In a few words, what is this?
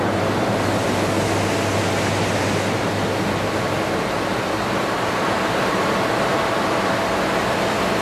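industrial machinery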